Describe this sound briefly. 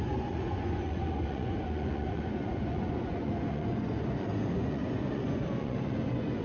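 JR East E231-1000 series electric multiple unit pulling slowly into a station platform: a steady rumble of wheels and running gear.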